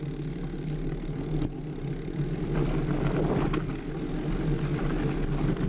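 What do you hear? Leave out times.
Mountain bike riding over a dirt forest trail, heard from the rider's action camera: a steady low rumble of tyres and wind on the microphone, with a few swells of hiss along the way.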